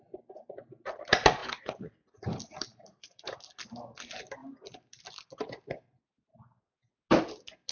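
A cardboard box of football trading cards being opened by hand and the cards slid out: a quick run of scrapes, cracks and rustles of cardboard and card stock. The loudest comes about a second in, there is a pause of about a second near six seconds, and another cluster near the end.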